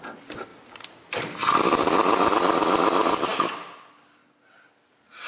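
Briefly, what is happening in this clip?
Impact wrench hammering as it turns a bearing press tool to push a new front wheel bearing into the steering knuckle. It runs in two bursts.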